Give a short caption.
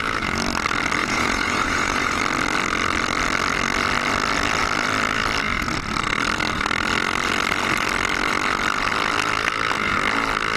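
Go-kart's small single-cylinder engine running steadily at racing speed, heard up close from on board the kart.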